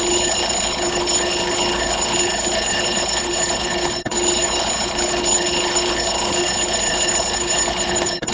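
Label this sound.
alarm clock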